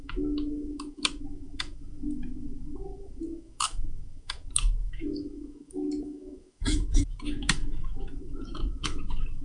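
Scattered light clicks and taps of small tools and keyboard plastic being handled while desoldered wires are pulled free of a circuit board, over a faint low hum that comes and goes.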